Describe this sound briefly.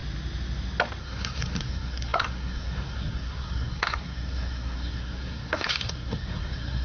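Machete chopping a wooden pole.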